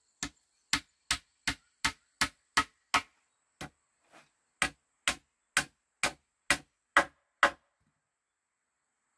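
Hammer blows on wood: a steady run of about eighteen sharp knocks, two to three a second, with a brief pause midway, as wooden slats are fixed onto a bamboo pole. The blows stop near the end.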